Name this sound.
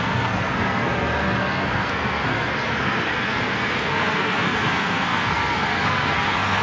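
traffic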